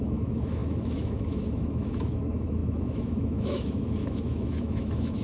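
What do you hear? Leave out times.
Steady low hum of a parked car's idling engine heard inside the cabin.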